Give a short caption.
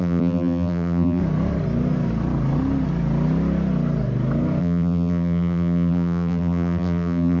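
Polaris RZR side-by-side engine idling steadily.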